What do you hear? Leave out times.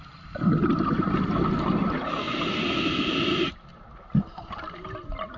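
Scuba diver breathing through a regulator underwater.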